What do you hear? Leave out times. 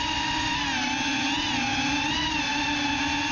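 Small FPV drone's brushless motors and propellers whining steadily in flight. The pitch dips and rises briefly a few times as the throttle changes.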